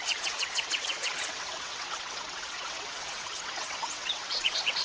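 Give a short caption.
Forest wildlife calling.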